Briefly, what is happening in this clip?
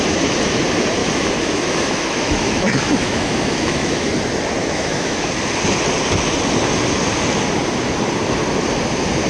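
Small sea waves breaking and washing up a sandy beach: a steady rushing surf.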